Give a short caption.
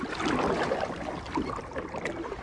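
Kayak paddle strokes.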